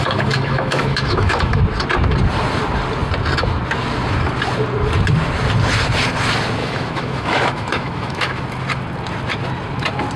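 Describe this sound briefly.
Screwdriver scraping and picking caked, dried dirt off a car's steering rack housing: irregular sharp scratches and ticks of the tip against grit and metal.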